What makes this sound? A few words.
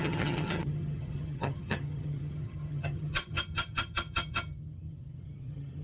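hammer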